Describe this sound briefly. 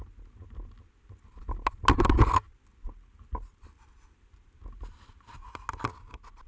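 Handling noise on a trail camera's own microphone as an animal, seemingly a genet, paws and shoves the camera: a run of knocks and scrapes.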